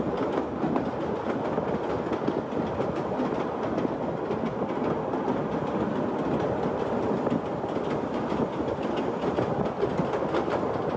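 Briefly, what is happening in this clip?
Narrow-gauge Kurobe Gorge Railway train running steadily, heard from an open-air passenger car: a constant rumble of wheels on rails with light clacks over the rail joints.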